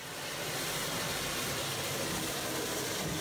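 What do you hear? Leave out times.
Steam locomotive hissing steam steadily.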